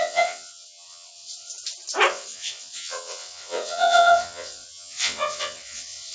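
Blue-and-gold macaw giving several short calls, the loudest about halfway through, with scattered sharp clicks between them.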